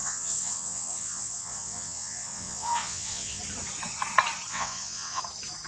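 Insects trilling steadily in a high-pitched, continuous chorus, with a few soft clicks and taps about four seconds in.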